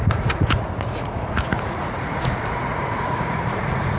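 A few short, sharp taps and crackles in the first two seconds, the loudest about one and a half seconds in, over a steady outdoor background.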